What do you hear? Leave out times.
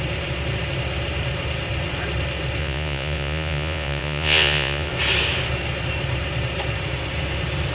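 Komatsu PC160LC-8 hydraulic excavator's diesel engine idling steadily, heard from inside the operator's cab.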